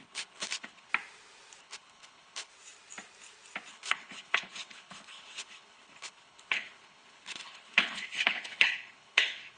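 Knife cutting up a skinned squirrel on a cutting board: irregular sharp taps and clicks of the blade on the board, with wet handling of the meat, and a few louder knocks near the end.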